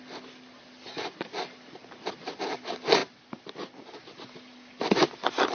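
Scratchy rustling and irregular clicks from a handheld tablet or camera being handled close to its microphone, over a faint steady hum. The scraping gets busier and louder near the end.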